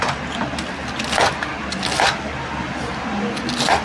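Kitchen knife cutting through a crispy fried breaded pork cutlet (tonkatsu). There are four sharp chops at uneven intervals, each a click of the blade going through the crust onto the cutting surface.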